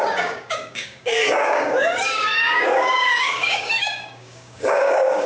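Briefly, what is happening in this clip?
Children's loud wordless cries, wails and yelps, over and over, reacting to an intensely sour candy, with a tap running at times.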